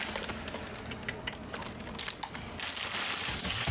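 Clear plastic bag crinkling and rustling as a bagged shirt is rummaged for and pulled out of a cardboard storage box, the crinkling growing louder and denser near the end.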